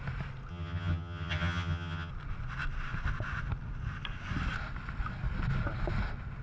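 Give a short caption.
Low, muffled rumble of wind and water on an action camera in its housing, with scattered small clicks and knocks.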